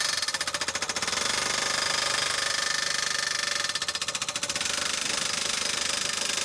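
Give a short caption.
Skid steer running hard while its hydraulic Texas Post Driver TPD-500 hammers continuously, driving a post into limestone ground.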